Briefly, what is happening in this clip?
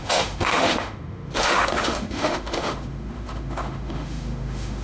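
Thin clear plastic cups being handled and worked: irregular clicks, knocks and short crinkling bursts of plastic, with small taps on the stone slab.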